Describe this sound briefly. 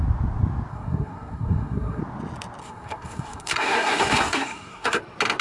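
2008 Ford Crown Victoria Police Interceptor's starter turning the 4.6 L V8 over by itself the moment the battery cable is connected, with no key in the ignition.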